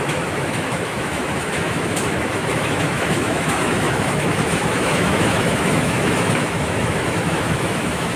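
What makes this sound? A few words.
rain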